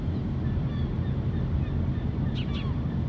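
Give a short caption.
Gulls calling in short, scattered cries over a steady low rumble.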